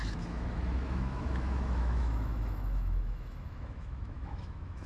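Low rumble of a passing motor vehicle, swelling over the first three seconds and falling away a little after three seconds in.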